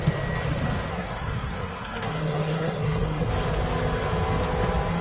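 Mercedes eActros battery-electric truck rolling slowly past: a steady low hum and rumble, with no combustion engine. The hum strengthens about two seconds in.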